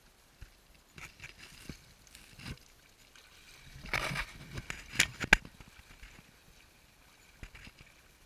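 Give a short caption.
Water splashing and sloshing, with scattered knocks and rustles, as a cast net is worked by hand in shallow water.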